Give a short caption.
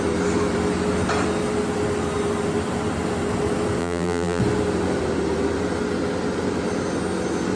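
Case SV340 skid steer's diesel engine running at a steady speed: an even, unchanging hum.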